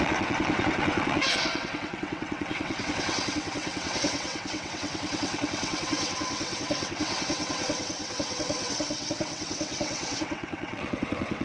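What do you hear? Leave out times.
Engine-driven portable circular sawmill running steadily while its blade saws through coconut-palm trunk.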